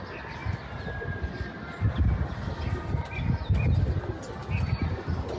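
Domestic pigeons cooing in a loft, in irregular low swells, with faint higher chirps from other small birds.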